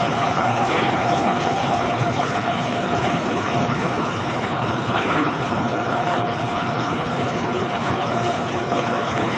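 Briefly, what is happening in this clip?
Inside an electric commuter train, the train runs with a steady rumble and a constant hum.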